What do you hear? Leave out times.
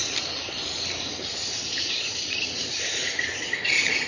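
Insects chirping steadily in the background, a faint high-pitched drone.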